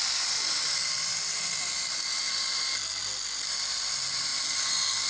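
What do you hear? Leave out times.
Electric straight-knife cloth cutting machine running, its motor and reciprocating vertical blade giving a steady high-pitched whine as it cuts through a stack of fabric layers.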